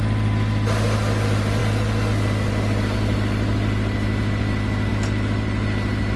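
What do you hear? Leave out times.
Honda S2000's four-cylinder engine idling with a steady low note while the car's power soft top closes.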